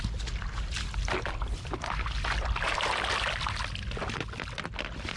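Water splashing and sloshing in shallow floodwater, in short repeated strokes, with a thicker stretch of splashing about two and a half to three and a half seconds in and a few sharp knocks near the end.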